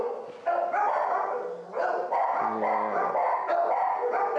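Shelter dogs barking in their kennels: a near-continuous run of overlapping barks with a few short lulls.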